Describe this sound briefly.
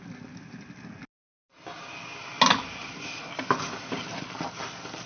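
Wooden spoon stirring thick pumpkin jam in an aluminium pot on the stove, the bubbling, spattering mass squelching and popping, with sharp knocks of the spoon against the pot.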